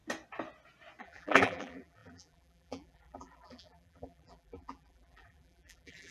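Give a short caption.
Irregular clicks, taps and rustles of hands handling a fan remote-control receiver's circuit board, its wires and a soldering iron on a tabletop.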